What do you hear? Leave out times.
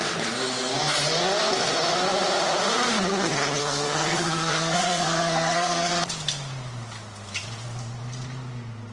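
Rally car engines revving hard, rising and falling with each gear change and lift as several cars pass in turn on a gravel stage. The sound switches abruptly from one car to the next several times.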